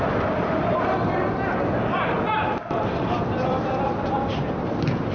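Soccer pitch ambience: a steady background hiss of open-air noise, with faint distant voices of players calling out on the field.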